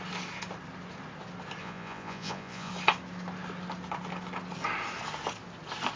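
Wooden stir stick scraping and knocking against a clear plastic cup while mixing teak dust into epoxy into a paste, with a sharp click about three seconds in. A low steady hum runs underneath and stops about four and a half seconds in.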